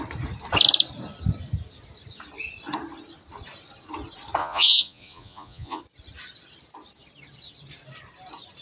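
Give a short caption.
Canary giving short, sharp chirps.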